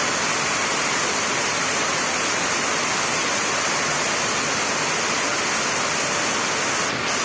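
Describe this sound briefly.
Torrential monsoon rain pouring onto a concrete yard, with water streaming off roof edges, a loud, steady rushing hiss that never lets up.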